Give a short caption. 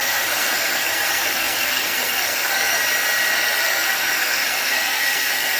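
Handheld heat gun running steadily. Its air rushes evenly under a high, steady motor whine.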